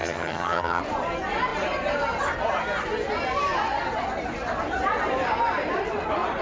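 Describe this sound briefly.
Many people talking at once: a steady jumble of overlapping voices with no single speaker standing out.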